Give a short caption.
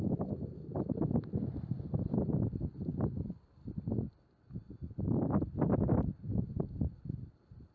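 Wind buffeting the microphone in gusts, with several brief lulls.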